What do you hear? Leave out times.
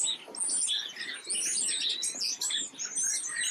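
Many small songbirds chirping and twittering at once: a dense stream of short, high, overlapping chirps that barely lets up.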